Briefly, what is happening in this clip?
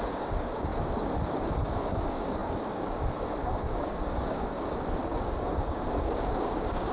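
Sea waves washing and breaking against a rocky shore: a steady rushing with a constant high hiss over it and a few soft low thumps.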